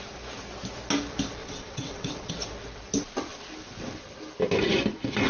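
Cookware being handled: light clicks and knocks of utensils against a skillet, then a cluster of louder clatters near the end as a glass lid is set on the pan.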